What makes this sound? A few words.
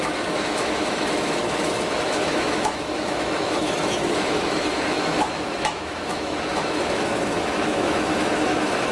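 machine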